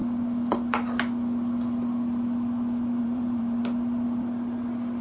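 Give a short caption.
A steady low background hum.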